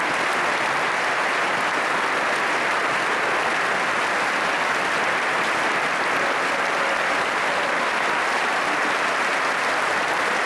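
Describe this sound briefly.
Large concert-hall audience giving sustained curtain-call applause: dense, even clapping from many hands that holds steady without a break.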